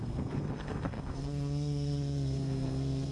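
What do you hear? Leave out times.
Quadcopter's electric motors and propellers heard close up from on board.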